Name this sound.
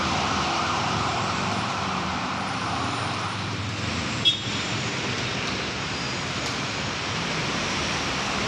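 siren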